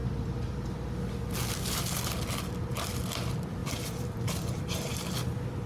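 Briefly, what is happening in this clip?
Plastic cling wrap crinkling in a run of short rustles as hands smooth it back over the rim of a stainless steel bowl.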